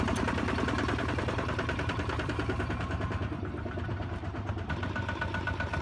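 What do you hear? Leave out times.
Kubota two-wheel walking tractor's single-cylinder diesel engine chugging under load while hauling a loaded trailer, with a fast, even beat of firing strokes.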